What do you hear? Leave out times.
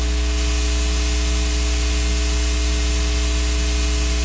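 Steady electrical hum under an even hiss, with a few faint fixed tones above the hum.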